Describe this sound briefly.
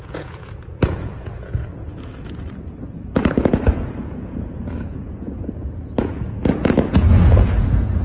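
Fireworks going off in a long run of sharp bangs and pops, some bunched in quick clusters, with a low rolling rumble after the bigger ones.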